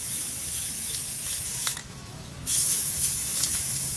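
Aerosol spray paint can hissing as paint is sprayed onto a bottle, breaking off for about half a second two seconds in and then resuming.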